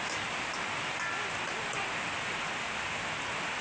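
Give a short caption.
Shallots, garlic, chilli and anchovies sizzling in hot oil.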